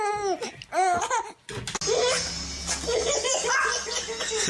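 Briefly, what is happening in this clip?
A baby laughing hard in repeated bursts of high-pitched belly laughs.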